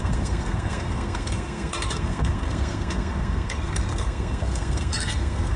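Small metal bowl clinking and knocking a few times as it is handled by puppies' mouths, the loudest knock about two seconds in, over a steady low rumble.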